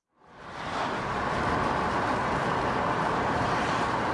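Porsche driving along, heard from inside the cabin: a steady mix of engine, tyre and wind noise, fading in over the first second.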